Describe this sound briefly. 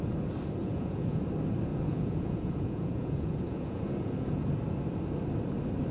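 Steady low rumble of tyre and engine noise from a car driving slowly on a snow-packed road.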